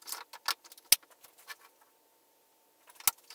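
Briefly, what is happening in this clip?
Woodworking shop sounds: scattered knocks, clicks and short bursts of tool noise.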